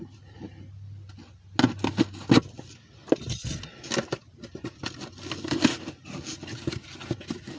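Packaging being worked open by hand: crinkling, scraping and tearing, with a string of irregular sharp crackles and clicks that gets busier from about one and a half seconds in.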